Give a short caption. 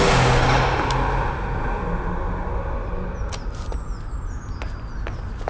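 A car driving past.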